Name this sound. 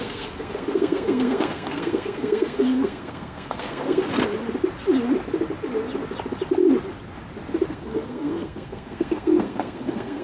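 pigeon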